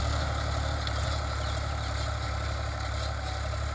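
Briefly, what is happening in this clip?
Sonalika tractor's diesel engine running steadily under load while pulling a disc harrow through the soil, with a deep low hum. It fades gradually as the tractor moves away.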